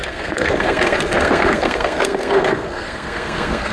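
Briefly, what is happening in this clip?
Mountain bike rolling fast down a dirt trail: tyres running over dry dirt and small rocks, with frequent rattles and knocks from the bike over bumps and a steady low rumble.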